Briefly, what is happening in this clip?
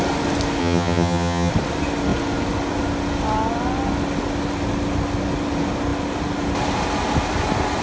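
Small boat's engine running steadily, with wind noise on the microphone.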